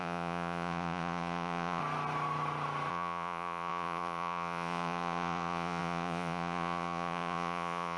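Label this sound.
hot rod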